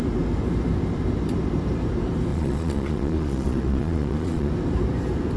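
Steady low rumble inside the cabin of an Airbus A321neo descending to land: its turbofan engines and the rush of air over the fuselage, heard from a window seat behind the wing.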